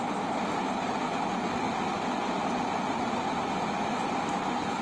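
Steady, even background hiss of room noise with no speech, holding at one level throughout.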